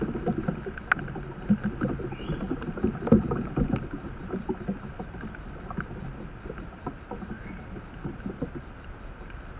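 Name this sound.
monkey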